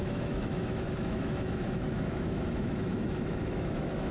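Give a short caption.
Adventure motorbike riding along at a steady speed: the engine's hum is mixed with wind and road noise.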